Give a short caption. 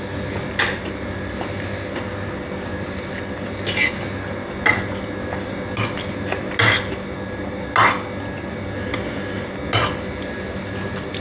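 A fork clinking and scraping against a plate of noodles while a man eats.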